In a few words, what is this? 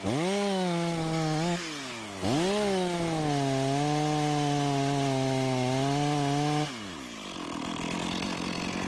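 chainsaw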